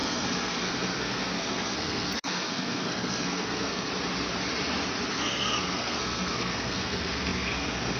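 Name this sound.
background noise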